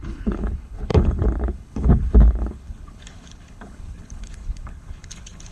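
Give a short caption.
Fishing rod and paddle knocking and rubbing against the plastic hull of a Pelican Challenger 100 kayak as the gear is handled.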